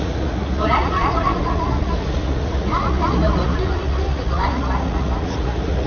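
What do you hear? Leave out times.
People talking in short bursts over a steady low outdoor rumble.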